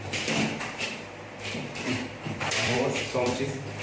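Plastic pattern-drafting rulers handled on kraft paper: picked up and set down, with two short knocks and scrapes, the louder one near three seconds in.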